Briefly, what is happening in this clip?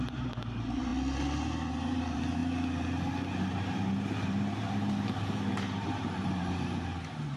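Caterpillar D6R XL bulldozer's diesel engine running hard at close range.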